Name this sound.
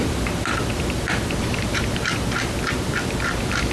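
screwdriver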